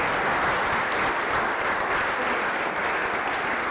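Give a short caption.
Crowd applauding.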